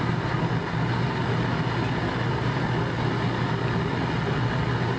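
Gas burner flame for glass bead making running steadily: an even rushing hiss over a constant low hum.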